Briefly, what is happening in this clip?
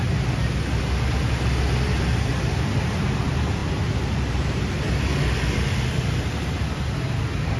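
Steady city street traffic: a continuous wash of motorbike and car engines and tyre noise passing close by.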